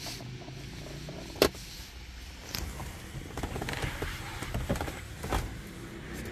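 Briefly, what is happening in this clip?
Clicks and handling sounds inside a car over a low steady rumble.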